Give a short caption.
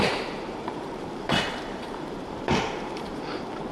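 Estwing axe chopping into the trunk of a live standing tree. Six sharp strokes.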